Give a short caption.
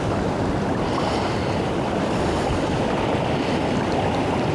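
Steady wind buffeting the microphone, with small waves lapping at a lake's edge.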